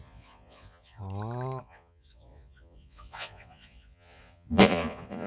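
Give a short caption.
Water splashing as a hand scoops freshwater snails out of shallow river water.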